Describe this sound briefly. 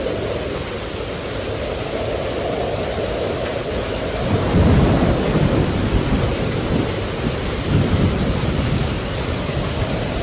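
Steady rain with thunder rumbling.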